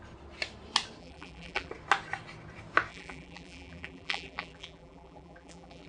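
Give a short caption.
A sheet of paper being folded and creased by hand.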